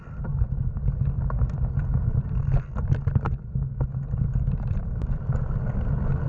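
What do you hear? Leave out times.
Mountain bike riding heard through a mounted action camera: steady wind buffeting and tyre rumble, with frequent sharp rattles and clicks from the bike over bumps.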